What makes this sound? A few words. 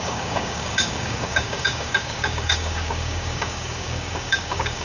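clinking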